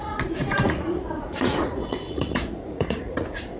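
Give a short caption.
Keys on a computer keyboard being typed: irregular single keystrokes and short runs with pauses between them.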